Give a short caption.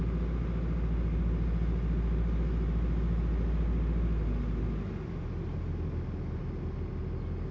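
Farm machinery engine running steadily at a low hum.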